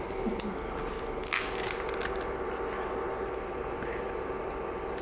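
Cardboard eyeshadow palette being pried and broken apart with a spatula and fingers: scratchy scraping and crackling of cardboard, densest about one and a half seconds in, with a few sharp clicks later.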